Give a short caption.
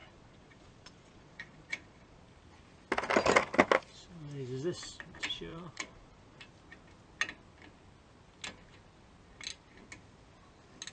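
Scattered metallic clicks and clinks of hand tools and brake-caliper hardware being handled while a caliper bolt is threaded back in by hand.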